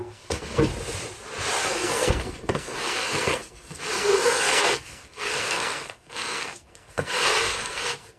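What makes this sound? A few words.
cardboard box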